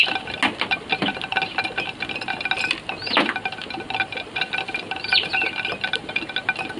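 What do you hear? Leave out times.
A flock of Eurasian tree sparrows pecking seed off plates, making many quick taps with a few short chirps.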